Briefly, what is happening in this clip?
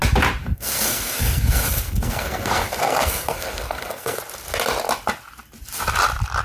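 Hands rummaging through cluttered drawers and boxes: plastic wrappers and bags crinkling in irregular rustles, with scattered knocks as objects are moved about, and a few short pauses.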